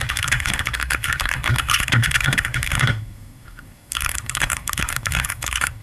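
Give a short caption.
Fast typing on a mechanical keyboard with Kailh Speed Pink click-bar clicky switches in an aluminium case and plate: a dense, even stream of crisp clicks.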